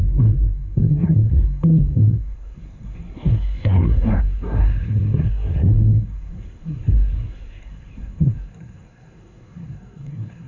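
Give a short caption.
Wind buffeting the microphone of a camera on a kayak's bow, with water splashing from the paddle strokes and slapping the hull.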